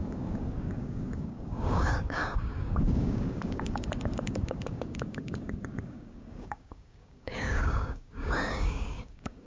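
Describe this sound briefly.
Close-up ASMR scratching and brushing on the microphone: fast runs of fine ticks.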